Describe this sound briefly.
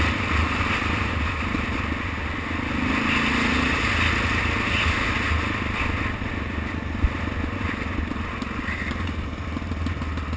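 Motorcycle engine running steadily while riding a gravel road, heard from the bike itself, with wind and road noise.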